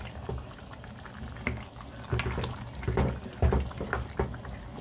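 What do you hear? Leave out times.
A spoon stirring and mashing a thick tomato chicken stew with chunks of potato in a metal pot: wet squelching of the stew and frequent knocks and scrapes of the spoon against the pot.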